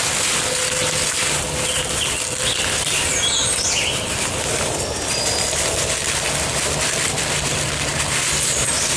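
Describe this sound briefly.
Soft, irregular rustling and crinkling of a plastic bag and leafy plants as wild leeks are pulled from the ground and bagged.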